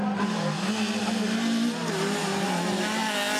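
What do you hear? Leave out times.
Rally car engine running hard at high revs.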